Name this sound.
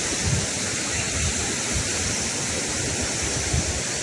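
stream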